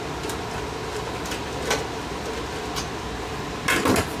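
Clicks and clatter of parts being handled while a VCR circuit board is worked loose from its chassis. There are a few light clicks, then a louder quick run of knocks and clicks near the end.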